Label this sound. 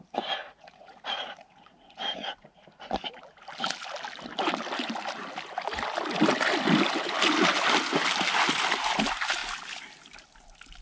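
water splash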